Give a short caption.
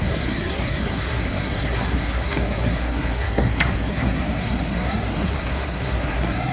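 Airport crash fire truck's diesel engine running as the heavy 6x6 rolls past at close range: a steady low engine drone.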